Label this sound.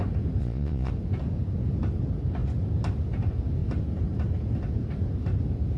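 ductwork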